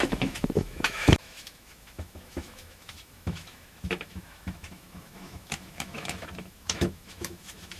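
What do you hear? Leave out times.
Irregular metal clicks and clinks of hand tools on an alternator mount on a marine diesel engine, as the replacement alternator is fitted.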